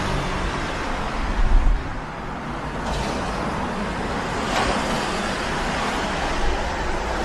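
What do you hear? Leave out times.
City road traffic: a steady rush of cars and trucks driving past, with the deep rumble of tyres and engines.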